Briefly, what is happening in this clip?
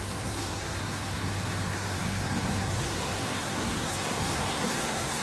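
A Class 153 single-car diesel multiple unit pulling away.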